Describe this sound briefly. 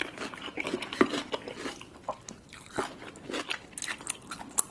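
Close-miked eating sounds.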